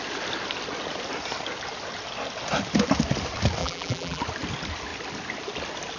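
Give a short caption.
Small stream trickling steadily.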